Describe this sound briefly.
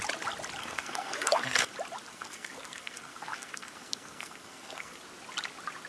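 Small waves lapping against a rocky lakeshore.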